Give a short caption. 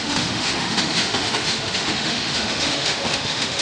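Diesel-hauled container freight train passing close by.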